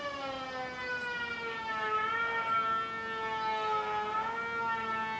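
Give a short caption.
Carpentry-shop woodworking machine whining steadily.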